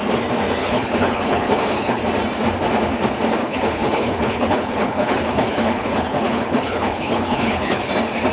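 Loud, continuous din of a dense street crowd with fast, unbroken drumming from a dhol drum band.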